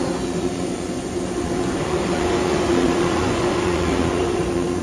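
Shop Sabre CNC router running, its spindle set to 16,000 RPM and its dust-collection hose drawing air. It makes a steady hum with a hiss over it.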